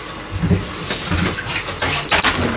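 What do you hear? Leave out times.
Kitchen handling sounds.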